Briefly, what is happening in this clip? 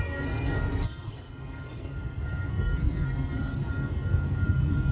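Union Pacific double-stack intermodal freight train passing close by, a loud steady rumble of cars and wheels on the rails. Several steady high-pitched tones of wheel squeal ride over it.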